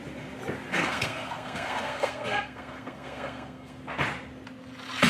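Plastic toy train track and small die-cast toy engines knocking and rattling as a toddler handles them, with a louder clatter near the end.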